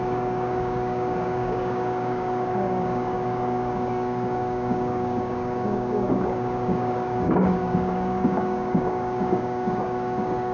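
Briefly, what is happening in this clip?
Steady electrical hum inside a Fukui Railway tram car: one constant tone with several overtones, broken now and then by a few faint knocks and clicks.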